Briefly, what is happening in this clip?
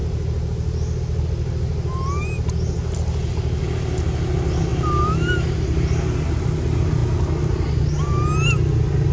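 A steady low motor hum.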